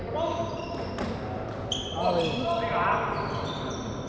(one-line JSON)
{"title": "Camí de Borriol a la Costa, s/n, Castellón, Espanya - Partida de pilota del Torneig de Magdalena 2018 al trinquet de Castelló", "date": "2019-03-26 18:28:00", "description": "Enregistrament binaural de la partida d'escala i corda del Trofeu Magdalena de pilota, celebrat al Trinquet Municipal de Castelló de la Plana. La parella formada per Soro III i Héctor van derrotar a Genovés II i Javi.", "latitude": "40.01", "longitude": "-0.04", "altitude": "29", "timezone": "Europe/Madrid"}